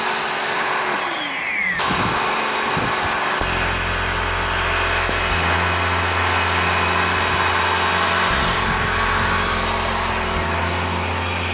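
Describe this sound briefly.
Vax electric pressure washer running with a snow foam lance, a steady loud hiss of spray.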